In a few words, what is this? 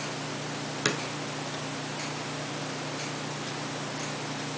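ticking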